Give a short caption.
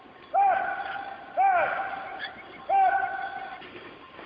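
Several long, steady, held calls at one pitch, out in the open, like a field-trial handler's hollers or whistle to bird dogs.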